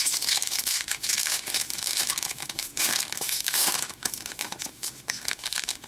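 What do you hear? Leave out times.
Foil wrapper of a hockey card pack crinkling and tearing as it is opened and the cards are pulled out.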